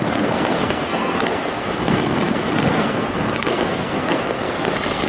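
Aerial firework shells bursting in rapid succession during a fireworks finale-style barrage, the bangs and crackle running together into one continuous din.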